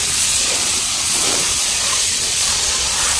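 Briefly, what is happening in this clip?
Garden hose spray nozzle hissing steadily as water rinses a car's body.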